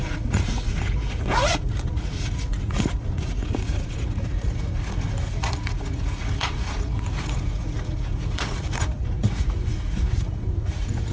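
Zipper on a small fabric mesh pouch being pulled along in a few quick strokes, with the rustle of the padded cloth organizer pouch being handled. Two sharp clicks stand out about six and eight seconds in.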